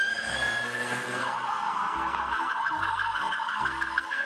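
Police car siren: a rising wail that levels off, then about one and a half seconds in switches to a fast yelp sweeping up and down about five times a second.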